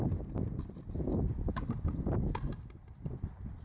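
Frontenis rally: the small rubber ball is struck by rackets and hits the court walls, making sharp knocks at uneven intervals that echo in the walled court, with running footsteps on the court floor.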